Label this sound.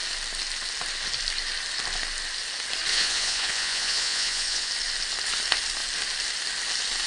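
sizzling steak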